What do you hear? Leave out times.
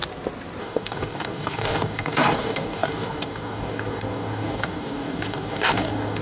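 Wires of a car radio wiring harness and a red plastic quick-splice connector being handled and squeezed shut with pliers: small scattered clicks and rustling.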